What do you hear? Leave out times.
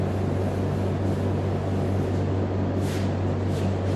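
Chalkboard duster wiping chalk off a blackboard, a soft steady rubbing, over a constant low hum.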